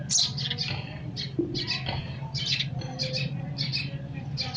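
House sparrow fledgling chirping: short high chirps, about two or three a second, the loudest one near the start.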